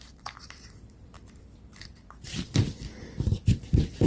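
Foil-backed origami paper being handled and creased by hand: a few faint ticks, then from about halfway irregular crinkling and sharp creasing crackles.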